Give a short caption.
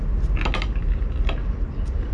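Mouth-close crunching of crispy fried pork belly (pork pinakupsan) being chewed.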